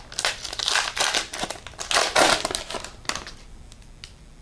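Foil-lined trading-card pack wrapper being torn open and crinkled by hand, a rapid run of crackles that stops about three and a half seconds in.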